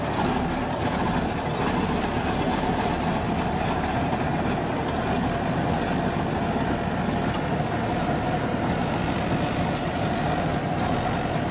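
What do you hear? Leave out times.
Deutz-Fahr Agrolux 80 tractor's diesel engine running steadily under load, driving a Shaktiman Tusker rotavator that churns soil and chopped banana stalks.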